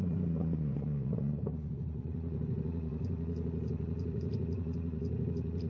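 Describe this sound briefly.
Yamaha R7's parallel-twin engine through a Toce full-system exhaust, heard on the move. It holds steady engine speeds, with several falling glides as the revs drop off.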